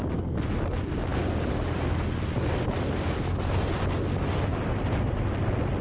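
Motorcycle riding at speed: a steady low engine hum under loud wind rush on the microphone.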